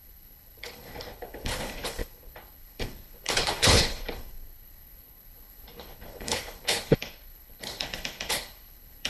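A door closing with one heavy thud about four seconds in, with smaller latch and handle clicks before it and a quicker run of lock clicks and rattles after it.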